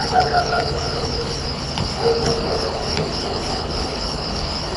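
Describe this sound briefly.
Crickets chirping in a steady, evenly pulsing trill.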